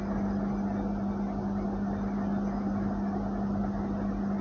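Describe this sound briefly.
Steady droning hum with one constant low tone, even throughout.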